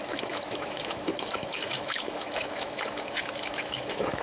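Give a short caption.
Close-up eating sounds of braised pork intestine being bitten and chewed: many small wet clicks and smacks.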